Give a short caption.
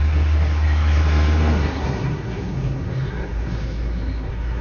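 A motorbike passing on the road.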